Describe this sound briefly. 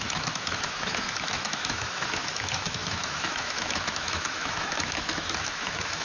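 HO scale model train running on KATO Unitrack, its wheels making a fast, uneven clatter of clicks over the rail joints.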